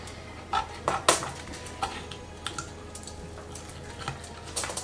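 Plates and cutlery clinking and knocking at a dinner table: a handful of sharp, irregular clinks, the loudest about a second in and a few more near the end, over a low steady hum.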